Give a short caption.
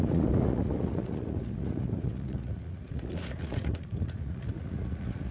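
Wind buffeting the microphone with scooter and road noise during a motor scooter ride: a loud, steady low rush.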